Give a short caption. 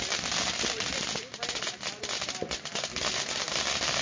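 Several ground fountain fireworks burning at once: a steady hiss of spraying sparks, thick with rapid crackling pops.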